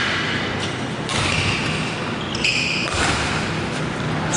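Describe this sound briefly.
Badminton rally: rackets striking the shuttlecock in quick, irregular cracks, with players' shoes squeaking briefly on the court floor again and again.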